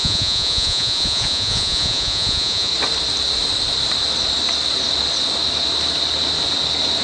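Steady, unbroken high-pitched insect chorus.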